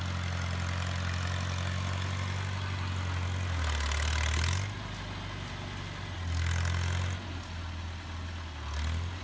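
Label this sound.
tractor engine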